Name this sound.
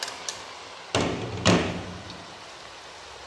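deep frying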